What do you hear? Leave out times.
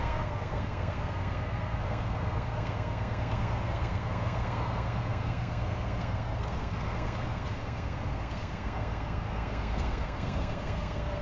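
Truck driving along at a steady speed: a constant low engine and road rumble, with a faint whine that drifts slightly in pitch.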